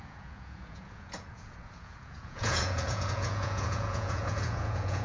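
A 1994 Polaris Indy 440 snowmobile's two-stroke engine starting: it catches suddenly a little under two and a half seconds in and runs on at a steady idle.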